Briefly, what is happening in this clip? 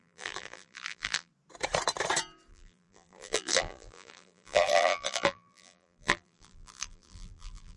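Metal camp mug and nested cup clinking and rattling as a cook kit is unpacked and a burner is screwed onto a gas canister.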